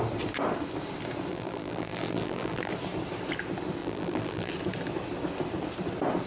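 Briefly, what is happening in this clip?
Thick red peas soup being stirred in a pot with a spoon: steady wet squelching and slopping, with a few sharp clicks.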